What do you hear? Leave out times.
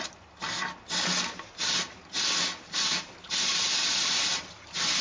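Compressed-air blow gun fired in a rapid series of short hissing blasts.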